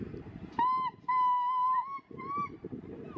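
Steam locomotive whistle sounding across the valley in three blasts, short, long, short, each on one steady high pitch that rises slightly as it starts.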